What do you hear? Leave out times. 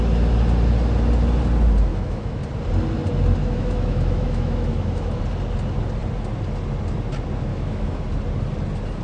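School bus engine and road noise heard from inside the cab, a steady low rumble.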